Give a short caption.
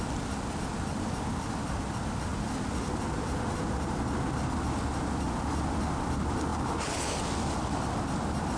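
Steady low rumble of distant road traffic.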